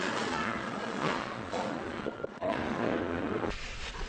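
Steady din of a busy restaurant kitchen and counter, with a few clattering knocks; it cuts off abruptly shortly before the end.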